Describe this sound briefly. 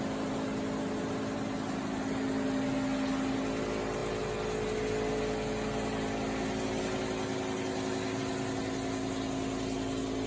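QD-600SA copper wire granulator recycling line running steadily: its motors, vibrating separator table and conveyor make a constant mechanical drone with several steady hum tones.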